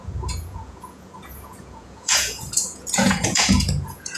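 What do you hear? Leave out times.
A faint, regular ticking runs throughout. Over it come short bursts of rustling and scratching on fabric from a cat shifting and pawing at the sofa cushion, with a cluster of them.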